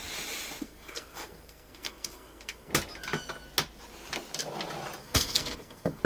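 Clicks and rattles of a storm door being unlatched and pulled open. Near the end come sharp, quick knocks on the front door behind it.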